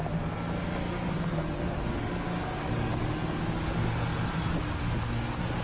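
Jeep Rubicon driving up a rough off-road mountain trail: the engine runs steadily under a constant wash of tyre and trail noise.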